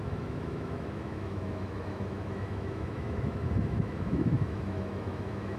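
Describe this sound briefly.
Passenger railcar moving slowly with a steady mechanical hum from its running equipment.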